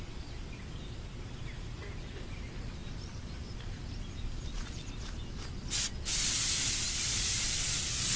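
Aerosol can of got2b hairspray spraying: a short spurt about six seconds in, then a steady hiss for about three seconds, over a low rumble of outdoor noise.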